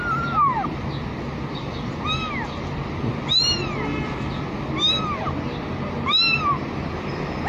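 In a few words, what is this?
kitten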